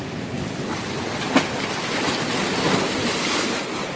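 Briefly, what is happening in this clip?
Sea surf washing and breaking against a rocky volcanic shore, swelling and easing, with wind buffeting the microphone.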